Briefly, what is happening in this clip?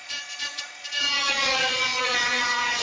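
Small handheld power sanding tool with a flap-wheel head sanding the engine bed.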